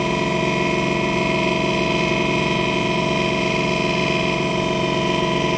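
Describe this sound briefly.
Engine of a motorboat running at a steady speed, a constant multi-toned drone.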